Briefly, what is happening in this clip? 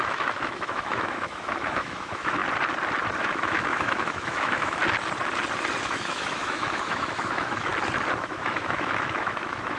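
Steady road noise from a moving vehicle.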